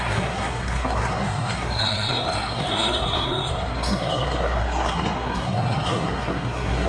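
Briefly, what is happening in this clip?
Basketball game sounds on a hardwood court: a ball bouncing, a few short high sneaker squeaks and footfalls over a steady din of voices in a large gym.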